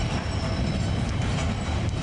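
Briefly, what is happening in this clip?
A freight train's empty flat wagons rolling past close by: a steady low rumble of steel wheels on rail.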